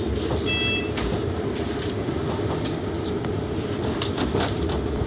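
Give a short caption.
Double-decker bus heard from inside.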